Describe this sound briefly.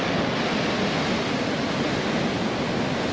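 Heavy ocean surf breaking and churning white against a rocky shore.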